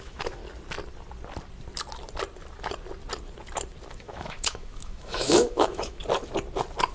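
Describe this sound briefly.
Close-miked eating sounds: crunchy bites and wet chewing of cabbage kimchi and chewy rice-cake tteokbokki in black-bean sauce, a steady run of small clicks and smacks.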